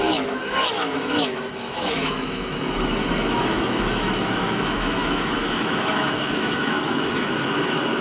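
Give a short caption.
V8 stock cars racing on a short oval: a steady engine sound from cars around the track.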